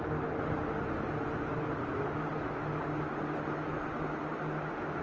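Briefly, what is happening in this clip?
Steady rushing background noise.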